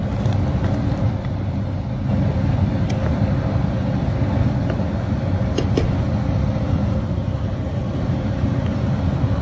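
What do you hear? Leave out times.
A steady low rushing noise with no pauses.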